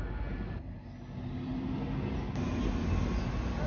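Low, steady rumble of road traffic, with a vehicle engine's hum in the middle.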